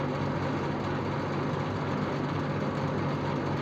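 Steady background hum and hiss: a constant low drone with an even hiss over it, unchanging throughout.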